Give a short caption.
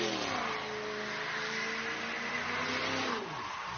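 Range Rover Sport's engine revving hard as it spins donuts.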